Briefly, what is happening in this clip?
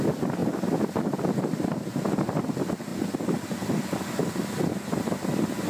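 Outboard motor running steadily at towing speed, under the rush of the boat's wake and heavy wind buffeting on the microphone.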